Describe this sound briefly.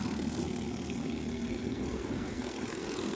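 Engines of several small open-wheel race cars running together as they lap a dirt oval, a continuous loud engine drone that swells and eases slightly as the cars pass.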